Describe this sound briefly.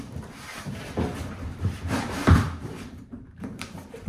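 Handling noises from unpacking a PC case: irregular knocks, clicks and thumps of the case and its panels, mixed with rustling swishes of the packaging.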